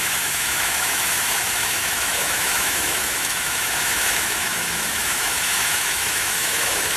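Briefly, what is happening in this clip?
Single vertical fountain jet spraying up and splashing back into a pond.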